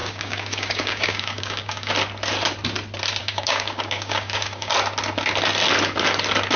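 Thin plastic packaging crinkling and rustling in the hands, an irregular run of crackles throughout.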